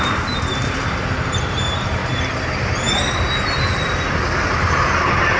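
Steady outdoor background noise: a low rumble with a hiss on top, and a few faint, short high chirps.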